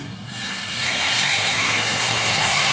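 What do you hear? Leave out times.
Mega mud truck engines running hard through a mud racing course, their pitch climbing and falling with the throttle.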